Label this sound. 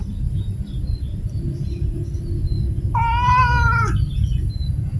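cat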